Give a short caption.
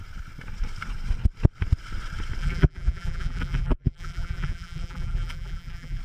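Mountain bike ridden over a rough forest trail: steady wind rumble on the microphone.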